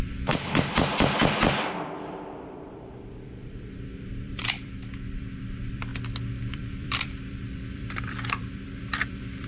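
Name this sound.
pistol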